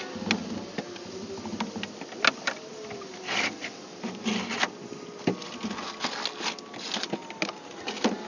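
A shovel and plastic trays being handled in a heap of potting soil on a plastic tarp: scattered scrapes, knocks and crinkles. A vehicle engine runs faintly in the background.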